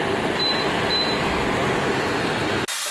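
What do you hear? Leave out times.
Evaporative air cooler's fan running, a steady rush of air.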